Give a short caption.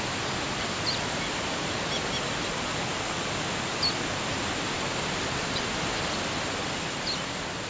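Waterfall and rainforest ambience.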